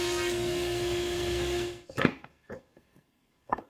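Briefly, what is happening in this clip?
Router in a router table running steadily while a wooden test board is fed past the cutter, machining a tongue along its edge.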